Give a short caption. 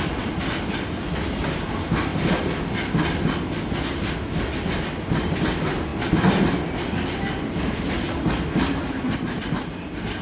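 Freight train wagons, container flatcars and open-top gondola cars, rolling past at speed, their wheels clattering steadily over the rail joints.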